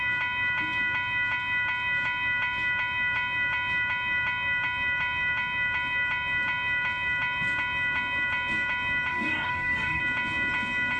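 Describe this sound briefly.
EMD MRS-1 diesel locomotive approaching with a steady whine.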